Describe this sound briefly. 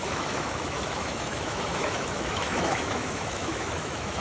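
Shallow forest stream rushing steadily over rocks.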